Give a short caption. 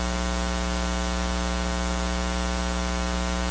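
Steady electrical mains hum with a stack of overtones and a light hiss, unchanging throughout. It is interference in the recording chain, with no lecture sound captured.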